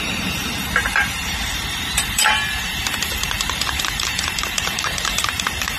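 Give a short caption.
A few sharp knocks.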